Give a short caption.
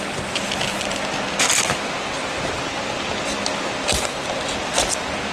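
Hands handling a small cardboard phone box.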